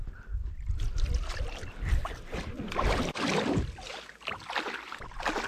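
Water splashing and sloshing around a small fishing kayak, uneven, loudest about two and a half seconds in.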